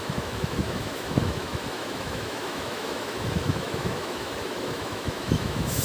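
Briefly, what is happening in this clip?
Steady rushing air noise, like a room fan.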